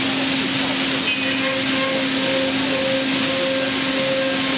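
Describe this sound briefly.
C.R. Onsrud 96C18 CNC router spindle running as its bit routes the outside of a solid-surface ball smooth: a loud, steady whine over an even hiss.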